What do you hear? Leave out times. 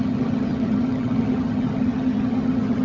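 Steady machine hum with one strong low tone and fainter overtones, unchanging in pitch and level.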